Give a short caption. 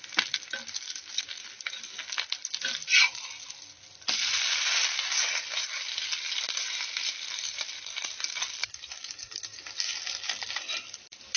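Rice-batter chilka roti sizzling in oil on a hot tawa. The hiss comes in two loud spells, each starting suddenly, with a quieter gap between them. Sharp clicks of a utensil on the pan run throughout.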